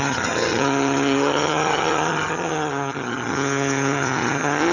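Tube-frame 2WD off-road buggy's engine revving hard under load as it climbs a steep dirt hill, its pitch rising and falling as the throttle works.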